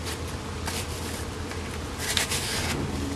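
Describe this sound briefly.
Paper notebook being slid into the sleeves of a planner cover with a clear plastic overlay.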